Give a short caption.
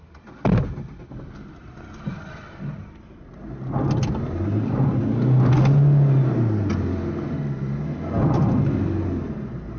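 Scattered knocks, clicks and door thumps as people get into a car.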